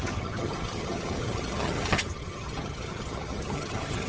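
Honda 90 four-stroke outboard motor idling with a steady low rumble, and a single sharp knock about two seconds in.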